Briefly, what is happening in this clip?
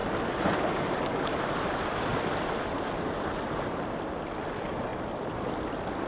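Steady rush of wind and water at the edge of a sea strait as a large ferry passes, with no distinct engine note.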